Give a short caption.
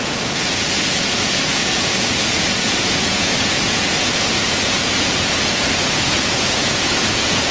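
Trümmelbach Falls, a glacial-meltwater waterfall, rushing steadily through an enclosed rock gorge inside the mountain.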